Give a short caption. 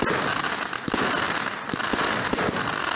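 Fireworks firing in a dense, continuous barrage of crackling pops and bangs, loud throughout, with crackling comets bursting in showers of sparks.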